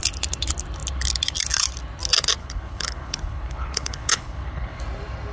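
Hands handling a plastic LED side-marker lamp and its plastic wrapper: a scatter of sharp crinkles and clicks, loudest near the middle, with the last click about four seconds in. A steady low wind rumble on the microphone lies under it.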